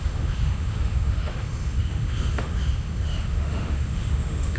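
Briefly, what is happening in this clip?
Birds calling in a quick series of short, high, downward-sliding notes, over a steady low rumble from the walking camera's microphone.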